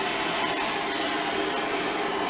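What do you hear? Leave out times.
Handheld MAPP-gas torch lit with a click, its flame running with a loud steady hiss while heating copper fittings for soldering.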